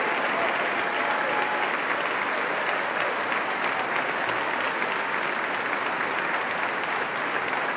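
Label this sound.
applause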